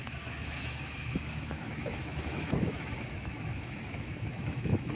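A vehicle driving on a hill road, heard through its open side window: steady engine and tyre noise with wind gusting on the microphone.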